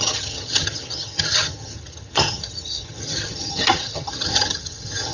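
A few faint, sharp clicks and light metal handling sounds as oil is squirted from a long-spouted oiler into the crankcase bearing of a Triumph 650 twin engine.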